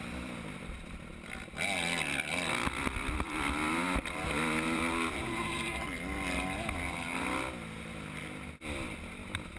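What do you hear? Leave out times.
Dirt bike engine revving hard and falling off again and again as the rider accelerates and shifts, heard close from a helmet camera with wind rumble on the microphone.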